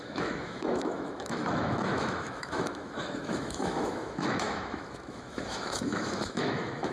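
Irregular thumps and taps, sometimes several a second, echoing in a large gym hall: footfalls and bounces on a hardwood court.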